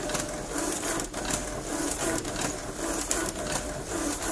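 Ricoh MP C-series multifunction copier running a copy job from its automatic document feeder, feeding and printing sheets with a steady repeating beat about twice a second and light clicks.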